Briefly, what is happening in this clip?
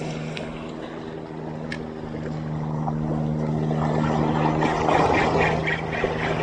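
A steady low motor-like hum over small sea waves washing in the shallows and against the rocks.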